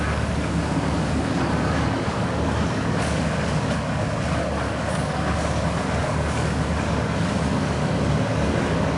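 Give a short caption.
100-horsepower Kubota tracked forest mulcher running steadily under load as its mulching head chews into brush and small trees, with a few sharp cracks scattered through the steady noise.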